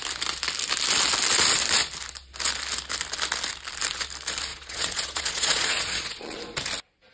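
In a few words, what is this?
plastic bag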